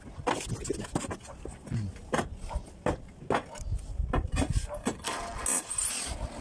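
Ceramic roof tiles clacking and knocking against each other and the timber battens as they are set in place, a series of sharp knocks. Near the end a cordless drill runs briefly, driving a screw down through a tile.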